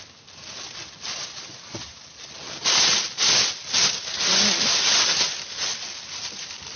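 A thin disposable plastic apron rustling and crinkling as it is pulled on over the head and smoothed down with gloved hands. The loudest sharp crinkles come about two and a half to three and a half seconds in, followed by softer rustling.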